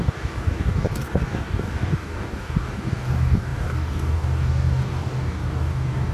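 Steady low hum inside a Nissan Murano's cabin, setting in about three seconds in, after a few light clicks and knocks in the first seconds.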